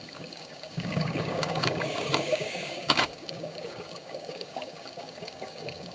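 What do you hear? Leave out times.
Underwater sound of a scuba diver's regulator.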